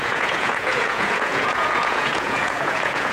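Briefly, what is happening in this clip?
Crowd of spectators clapping: a dense, steady patter of many hands, with a few faint voices mixed in.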